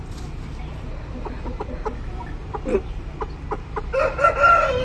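Aseel rooster clucking: a few short, spaced clucks, then a louder, quick run of clucks lasting about a second near the end.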